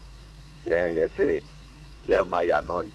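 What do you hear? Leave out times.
A man talking, in short phrases with brief pauses, over a steady electrical mains hum.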